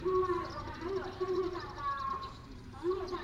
Village street corner, traffic sound, Karaoke, Bird cry, Bread vendor